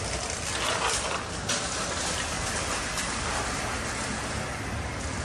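Steady street noise with a low rumble of traffic, and a few short clicks about a second in.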